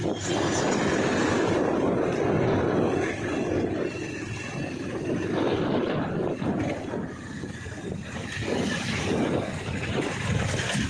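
Wind buffeting the microphone over the engine and road noise of a motorcycle riding close behind a bus on a rough dirt road.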